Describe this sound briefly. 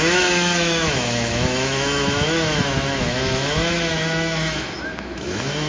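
Chainsaw cutting into a tree trunk, its engine note dropping under load and climbing again over and over.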